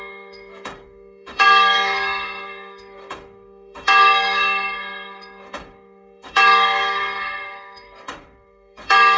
Le Bourg, La Hoguette, France - La Hoguette - Église Saint-Barthélemy
La Hoguette (Calvados)
Église Saint-Barthélemy
12H